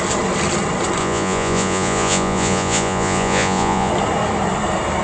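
Coarse salt tipped into a large aluminium pot of water, with a few faint ticks, over a steady hum that runs throughout.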